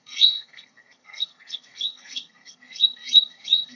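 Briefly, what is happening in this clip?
Guinea pig squeaking.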